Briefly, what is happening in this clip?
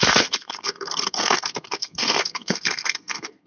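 A few light clicks.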